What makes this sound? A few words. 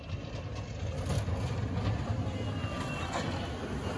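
wheel loader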